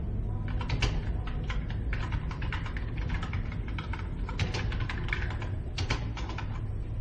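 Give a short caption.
Typing on a computer keyboard: irregular runs of quick key clicks with short pauses, over a steady low hum.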